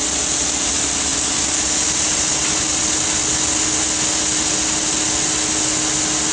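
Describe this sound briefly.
Stones pouring off a conveyor into a steel barge hold, a loud steady hiss over the hum of running machinery.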